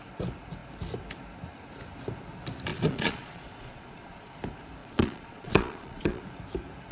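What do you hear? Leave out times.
Serrated knife cutting through a baked pie with a chopped-walnut topping, in short irregular strokes with crisp knocks.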